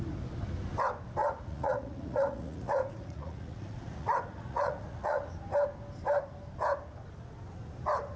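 A dog barking repeatedly, in runs of short barks about two a second with pauses between the runs, over the low rumble of idling cars.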